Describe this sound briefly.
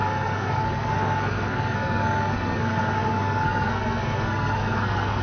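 Schindler 3000 AP traction elevator car travelling upward, heard from inside the cab: a steady hum with a constant high tone over an even rush of noise.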